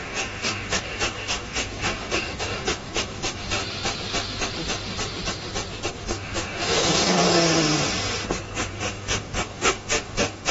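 Kapalabhati yoga breathing: rapid, forceful exhalations through the nose, about three short puffs a second. About six and a half seconds in, the puffs break for one longer, louder breath of over a second, then start again.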